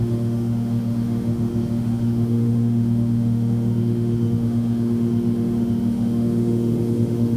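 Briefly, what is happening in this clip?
Cessna 340's twin piston engines and propellers droning steadily, heard inside the cabin.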